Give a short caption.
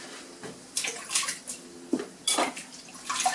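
Wet clay and water being handled on a turning potter's wheel: a faint steady low hum.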